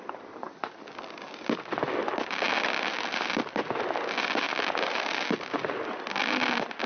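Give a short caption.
Fireworks display: a string of sharp bangs from aerial shells bursting, with hissing and crackling from the effects between them.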